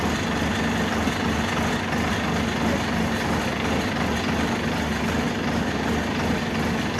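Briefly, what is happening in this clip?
Crawler rice combine harvester's diesel engine running steadily at a constant speed, with a steady low hum under a mechanical rush.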